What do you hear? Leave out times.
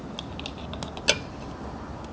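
Small metal spoon clicking and scraping against a glazed ceramic jar while scooping out cooking fat, with irregular light taps and a few sharper knocks.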